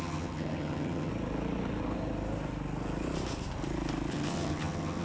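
Dirt bike engine running continuously while riding a rough bush trail.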